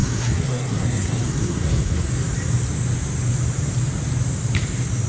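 Steady high-pitched insect chirring over a low rumble, with one brief click near the end.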